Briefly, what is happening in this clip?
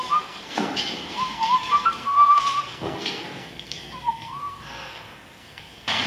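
A person whistling a tune in short phrases, with a few faint knocks.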